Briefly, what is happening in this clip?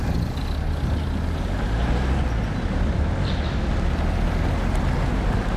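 Steady mixed traffic at a road and tram intersection: an articulated city bus, cars and a tram passing, over a heavy low rumble that never lets up.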